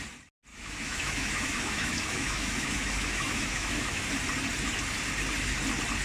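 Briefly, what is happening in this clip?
Aquarium water noise: a steady rush and bubbling of filter and aeration water, in several takes broken by brief fades to silence.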